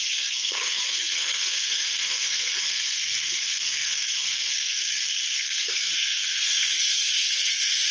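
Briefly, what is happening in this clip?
Battered chicken pieces deep-frying in hot oil in a large metal wok: a steady sizzling hiss, which shifts abruptly in level a few times.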